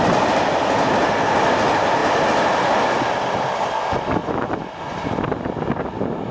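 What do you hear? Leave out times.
Freight train running through a station behind an electric locomotive: the locomotive approaches with some steady tones.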